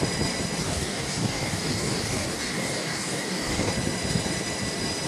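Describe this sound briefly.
The twin General Electric F414 jet engines of an F/A-18F Super Hornet.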